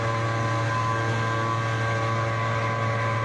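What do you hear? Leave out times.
Suzuki two-stroke pickup engines running flat out at steady high revs, a loud engine note that holds one pitch without rising or falling.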